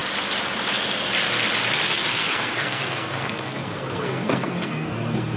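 Subaru Forester driving up and passing close, its tyres hissing on wet, slushy pavement over a low engine hum; the hiss swells about two seconds in, then eases off.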